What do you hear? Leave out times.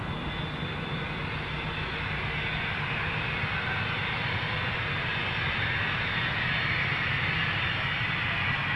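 Twin turbofan jet engines of a Cessna 560 Citation Encore whining at low taxi power, the rush slowly growing louder.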